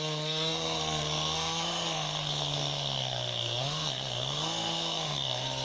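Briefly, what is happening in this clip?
Gasoline chainsaw cross-cutting a large cottonwood log, its engine speed sagging and recovering over and over as the chain bites into the wood.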